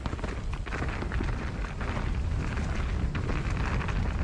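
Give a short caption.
Mountain bike riding fast down a dirt singletrack: tyres rolling over rough ground with constant rattles and knocks from the bike over bumps, under a heavy rush of wind on the camera microphone.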